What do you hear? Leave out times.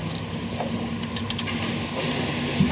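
Light metallic clicks and clinks of camshaft bearing caps and bolts being set by hand onto an aluminium V8 cylinder head, with a few sharper clinks among them.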